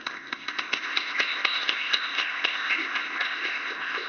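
Audience applause: a few scattered claps that swell within about a second into steady clapping.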